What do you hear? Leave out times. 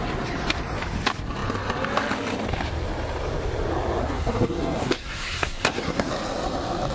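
Skateboard wheels rolling and grinding on concrete, a continuous rough rumble. Several sharp clacks of the board's tail and deck hitting the ground are spread through it.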